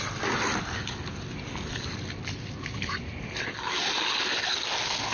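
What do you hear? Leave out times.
Garden hose spraying water onto grass, made to spray by a young German Shepherd biting on the hose end.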